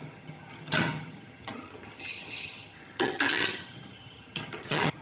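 Microwave oven door being shut and opened again: a few separate knocks and clacks, the loudest a sharp latch click near the end.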